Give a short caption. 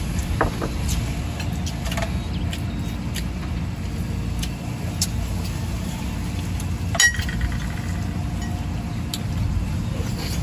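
Small clicks of eating utensils and dishes during a meal.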